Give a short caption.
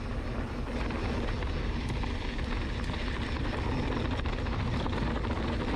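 Wind rumbling on the camera microphone as an enduro mountain bike rides fast down a smooth dirt track.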